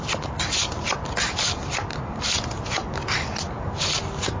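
Playing cards being dealt from a dealing shoe and flipped onto a tabletop: a string of short, sharp card snaps and slaps, about three a second at an uneven pace.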